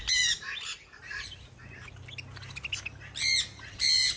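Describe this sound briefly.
Sun conures screeching in repeated bouts of loud, harsh, wavering calls, over quieter chirping and wing flutters from the small parrots around them.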